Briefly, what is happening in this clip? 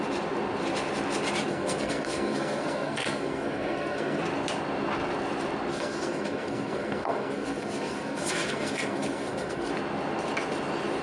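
Pages of a large glossy photobook being turned by hand: a few short paper rustles and slaps.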